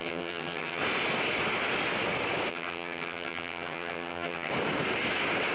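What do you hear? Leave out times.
Airliner jet engines running.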